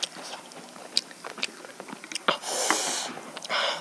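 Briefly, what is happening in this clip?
Close-miked eating of roasted chicken by hand.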